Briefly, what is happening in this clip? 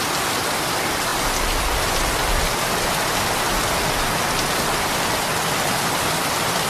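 Steady rain, a dense even hiss. Low rumbles of distant thunder come through it several times.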